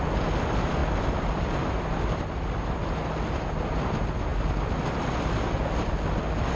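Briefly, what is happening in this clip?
Onboard audio of an E-flite Opterra flying wing in flight: air rushing past the camera over the steady hum of its electric pusher motor and propeller.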